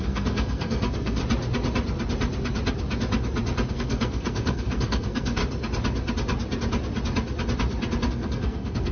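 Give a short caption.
Steam road locomotive running along the road, heard from its cab as a steady, fast mechanical clatter over a low rumble.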